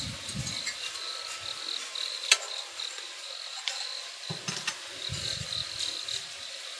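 Crickets chirping in a steady pulsing high tone. Over it, gloved hands handle wood-fired stoneware cups, with low rubbing sounds and sharp ceramic clinks; the loudest clink comes about two seconds in.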